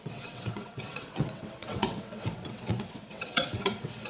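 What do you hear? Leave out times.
Wire whisk beating thin batter in a glass bowl: a fast, uneven run of light ticks and clinks as the wires strike the bowl.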